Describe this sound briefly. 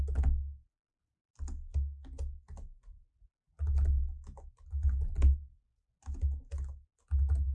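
Typing on a computer keyboard: bursts of quick keystrokes separated by short pauses.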